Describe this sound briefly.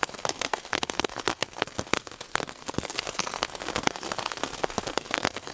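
Steady rain pattering on a tarp and the forest floor, full of sharp, close drop ticks.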